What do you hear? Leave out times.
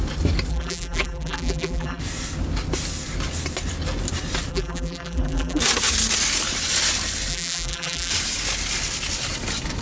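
Close-miked chewing of a crunchy panko-breaded fish sandwich: a run of small crunches and mouth clicks.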